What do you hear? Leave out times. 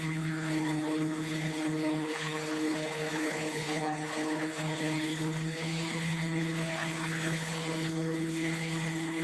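A few light knocks on a pickup truck bed.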